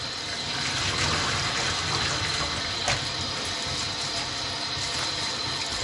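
Kitchen tap running cold water onto cooked pasta in a plastic colander in a stainless steel sink, a steady splashing stream. The boiled pasta is being rinsed under cold water so it won't stick together.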